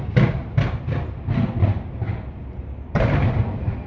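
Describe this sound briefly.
Skyscraper fireworks display going off in a dense barrage: quick runs of sharp bangs and crackling.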